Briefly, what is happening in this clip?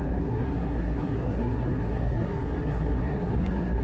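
Airbus A320 cabin noise in flight: the steady roar of the jet engines and rushing air heard from a window seat, with faint steady whining tones above it.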